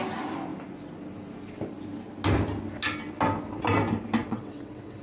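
Dishes and metal pans clattering while being washed up: a short scrape near the start, then a series of sharp knocks about half a second apart through the second half.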